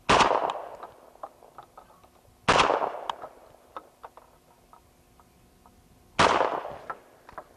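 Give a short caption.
Three shotgun shots.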